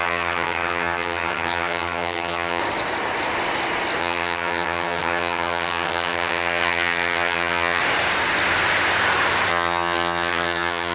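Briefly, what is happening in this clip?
The four CFM56 turbofans of an Airbus A340-300 running at taxi thrust as the airliner rolls along the taxiway.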